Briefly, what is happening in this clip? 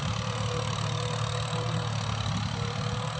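Farm tractor's diesel engine running steadily as it pulls a disc plough through the soil.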